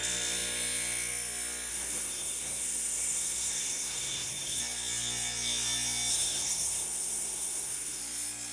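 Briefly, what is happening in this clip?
Radial arm saw running steadily and crosscutting a wooden board, with the blade's cutting noise over the motor's hum for most of the run.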